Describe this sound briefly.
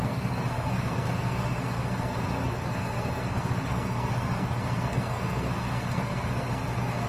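Atlas metal lathe running steadily, its motor and drive giving a constant hum.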